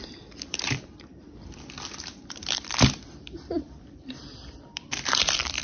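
Plastic wrapping on a marshmallow package crinkling in several separate bursts as it is handled, loudest and longest near the end. A brief hummed "mmm" comes right at the start.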